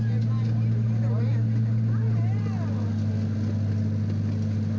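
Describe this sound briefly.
A ride-on miniature park train running steadily, its low engine hum stepping in pitch a few times. Voices can be heard in the background.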